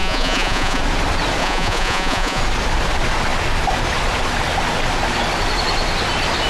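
Flowing river water, a steady rushing hiss, with a few faint high chirps near the start and again near the end.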